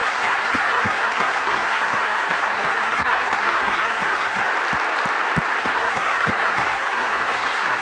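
An audience applauding steadily, a long sustained round of applause.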